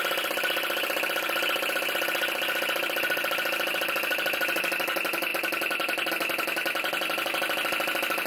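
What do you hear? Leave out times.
PM Research Solar Engine #3 flame-licker (vacuum) engine running very fast, its valve and piston giving a rapid, steady clatter as it draws in the spirit burner's flame.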